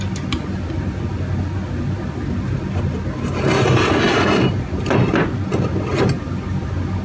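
Small metal tools being handled on a workbench: a helping-hands clamp's arms and clips being repositioned. A scraping shuffle comes about halfway through, followed by a few sharp clicks.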